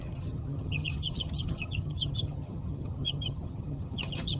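Young chicks peeping: short, high, rising chirps in a quick run from about half a second in, then a few more near the end, over a faint low rumble.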